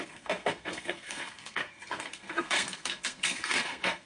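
Blue packing material being pulled out of the front of an HP DeskJet 2721e inkjet printer: irregular crinkling and rustling with sharp plastic clicks and taps.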